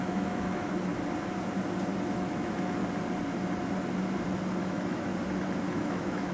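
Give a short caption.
Steady cabin noise inside a Boeing 777-200ER taxiing on the ground: the engines at idle thrust give an even hum under the hiss of the cabin air, with a faint steady whine that fades in and out.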